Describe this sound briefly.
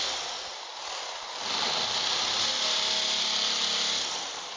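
Metabo drill running under load with a flat scraper chisel bit, grinding dried carpet glue off a concrete floor.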